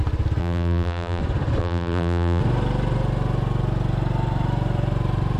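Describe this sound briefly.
Motorcycle engine running as the bike is ridden.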